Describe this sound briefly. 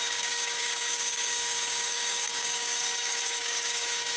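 A faint, steady hum over a hiss, with a light click or two.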